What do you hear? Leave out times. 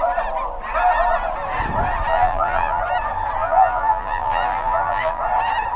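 A big flock of snow geese calling overhead, a dense, constant chorus of overlapping honks.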